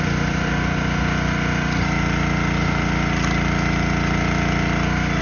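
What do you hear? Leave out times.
Small gasoline engine of a Champion 27-ton hydraulic log splitter running steadily while firewood rounds are split, its note shifting a few times.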